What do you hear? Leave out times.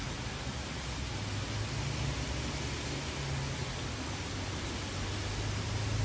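Heavy rain pouring steadily, with a low rumble that swells and fades as cars drive through the flooded street.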